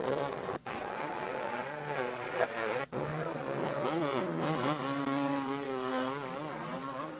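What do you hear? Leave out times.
Several 250cc two-stroke motocross bikes revving hard and unevenly, their pitch rising and falling again and again. The engines are working under heavy load on a slippery hill where the bikes are bogged in the mud.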